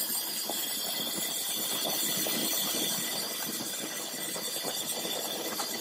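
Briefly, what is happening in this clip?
Vaporised kerosene burning at the head of a Kitson-type lighthouse vapour burner: a faint steady hiss with irregular small pops. This is the burner's warm-up stage, when the blue Bunsen flame starts to blow off the top gauze before the mantle is fitted.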